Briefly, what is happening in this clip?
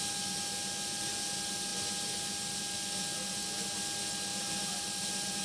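Atlas Copco ZR 315 VSD two-stage oil-free rotary screw air compressor running at full speed (about 3000 rpm) while outlet pressure builds. It is a steady, loud machine sound: a constant high whine with lower hums over a broad rushing hiss.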